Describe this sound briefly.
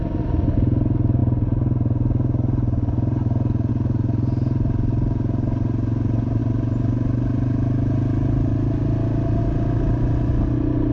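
2003 Yamaha XT225's single-cylinder four-stroke engine running steadily as the motorcycle is ridden.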